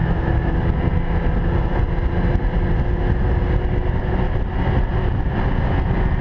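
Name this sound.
snowmobile engine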